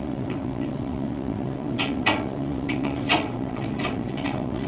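A hex key turned by hand in a screw head on a steel cabinet panel, giving a series of sharp metallic clicks from about two seconds in as the key is re-seated between turns. A steady low hum runs underneath.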